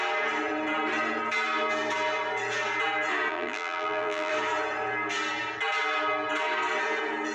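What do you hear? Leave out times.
Church bells rung in full-circle swing (Spanish volteo), all the bells of the tower together. Their strikes come fast and irregular, with the tones overlapping in a dense, continuous peal.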